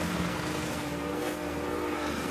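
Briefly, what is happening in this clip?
Cat 299D3 compact track loader's diesel engine working under load while its hydraulic forestry drum mulcher spins and grinds through a standing tree and brush, chipping the wood.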